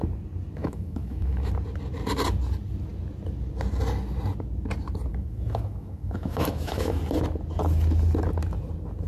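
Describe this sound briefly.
A cardboard LEGO set box being opened by hand: perforated tabs and flaps torn, scraped and folded back, in irregular rustling bursts with sharp clicks.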